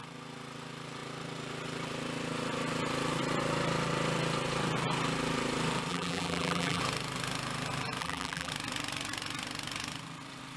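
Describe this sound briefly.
Toro Snowmaster 724 QXE snowblower running under load as its auger churns through deep, heavy, refrozen snow and throws it out of the chute. The engine drones steadily under a rushing noise of snow, and the loudness rises and falls as the machine bites into the snow.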